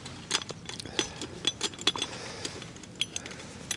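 Light, irregular metallic clicks and clinks from a Lixada stainless steel alcohol stove being handled, its folding wire legs and pot-stand frame knocking against the canister.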